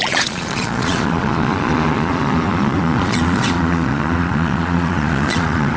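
A short splash of water as a speckled trout is let go in the shallows, then a steady low rush of background noise with a few faint clicks.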